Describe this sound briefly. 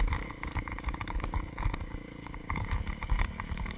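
Yamaha YZ426F's four-stroke single-cylinder engine running under way off-road, its pitch rising and falling with the throttle and gear changes. Wind buffeting and bumps thump on the helmet-mounted microphone.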